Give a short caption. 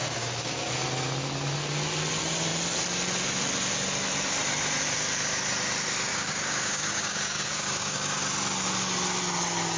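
Massey Ferguson diesel farm tractor pulling a sled at full throttle, its engine running loud and hard under load. The pitch holds fairly steady.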